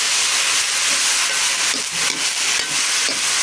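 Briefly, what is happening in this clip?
Chopped banana flower and red lentils frying in coconut oil in an iron wok, sizzling steadily as a metal spatula stirs and scrapes them.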